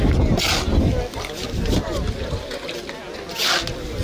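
Shovel scraping through wet cement mix on the ground: two short scrapes about three seconds apart, with a low rumble in the first second.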